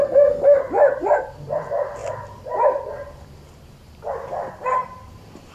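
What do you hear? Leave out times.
A dog barking in about six bouts of quick, rapid-fire barks, with short pauses between them.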